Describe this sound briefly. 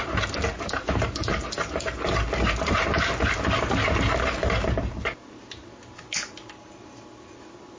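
Wire whisk beating eggs in a bowl.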